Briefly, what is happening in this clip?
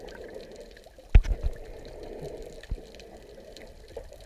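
Water sloshing and bubbling, heard muffled from a camera held underwater by a swimming snorkeler.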